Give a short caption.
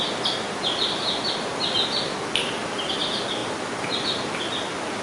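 Baby chicks peeping.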